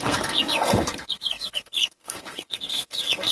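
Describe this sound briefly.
A hen and her brood of half-grown chicks clucking and cheeping, many short high calls in quick runs.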